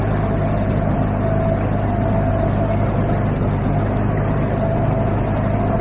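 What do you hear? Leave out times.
A MacGregor 26X sailboat's outboard motor running steadily under way: a constant drone with a thin, steady whine above it.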